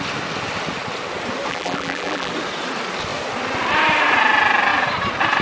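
Wind on the microphone over small waves washing on a pebble beach; about three and a half seconds in, a gentoo penguin gives a loud, harsh braying call in two parts.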